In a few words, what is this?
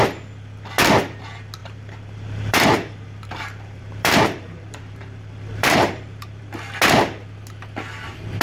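shotgun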